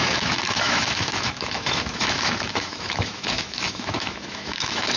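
Plastic bag crinkling and rustling in irregular crackles as model-kit parts sprues are handled and pulled out of it.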